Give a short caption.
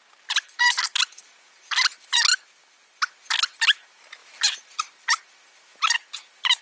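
Fillet knife slicing along a crappie's body.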